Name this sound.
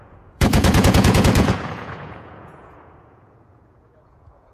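machine gun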